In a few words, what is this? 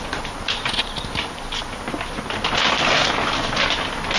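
rustling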